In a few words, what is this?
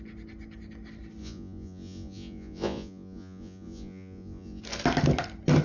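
stir stick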